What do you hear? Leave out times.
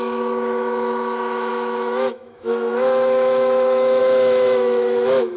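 Powell three-chime steam whistle on USSC steam locomotive 148 blowing for a grade crossing as the train approaches.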